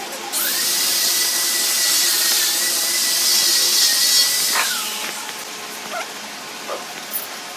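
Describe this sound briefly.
An electric motor, like a power tool's, run in three short bursts. A sharp knock comes just before the last burst, which winds down with a falling whine.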